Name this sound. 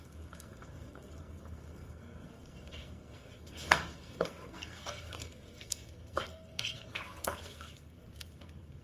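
simmering pot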